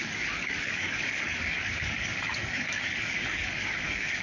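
Steady, even outdoor hiss, with a few faint clicks about halfway through.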